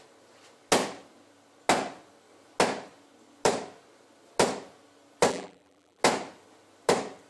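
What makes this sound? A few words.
shoe against wall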